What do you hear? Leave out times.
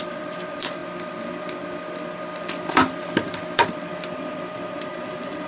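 Irregular sharp clicks and snaps as a flathead screwdriver pries the bezel off a laptop's screen lid, popping its clips loose one by one.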